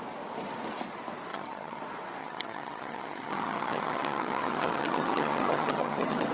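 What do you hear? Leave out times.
Train running on the line: a steady rolling rumble of wheels on rail that swells and eases several times, mixed with road traffic noise.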